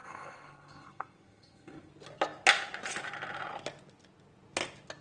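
Kitchen handling noises as spice containers and a spoon are picked up and set down: sharp clicks and clinks, with a louder rustling scrape lasting about a second near the middle.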